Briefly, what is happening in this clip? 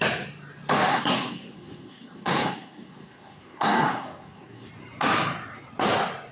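Axe blows chopping into the trunk of a dead, dry coconut palm.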